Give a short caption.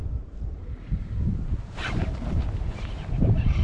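Wind buffeting the microphone, a steady low rumble.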